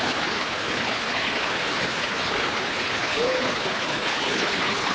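Loud, steady rushing noise, even and unbroken, with a faint voice briefly about halfway through.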